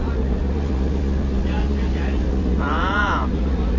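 Steady drone of a wooden fishing trawler's inboard diesel engine running under way, with a brief voice sound about three seconds in.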